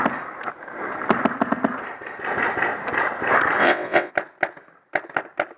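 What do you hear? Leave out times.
Paintball markers firing in short, rapid strings of sharp shots, several bursts in a row.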